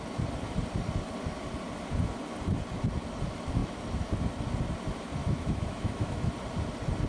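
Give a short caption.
1999 Whirlpool ACM052XJ0 5,000 BTU window air conditioner running steadily: a constant fan-driven whoosh of air through the front grille with a fluttering low rumble underneath.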